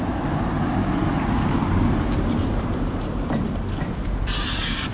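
Street ambience with a vehicle engine running past, its low hum strongest in the first couple of seconds, and a brief hiss about four and a half seconds in.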